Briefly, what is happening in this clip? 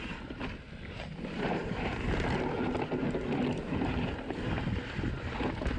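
Mountain bike ridden fast down a dry dirt trail: wind rushing over the handlebar-mounted camera's microphone, tyres on loose dirt, and the chain and frame rattling and knocking over bumps.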